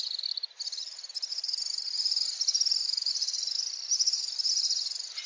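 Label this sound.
swift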